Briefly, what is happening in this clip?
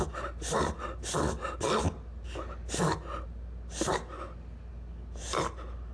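Beagle reverse sneezing.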